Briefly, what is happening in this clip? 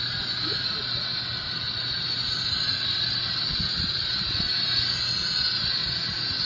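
Steady hiss of gas rushing through a filler line into an upper-air weather balloon as it is inflated.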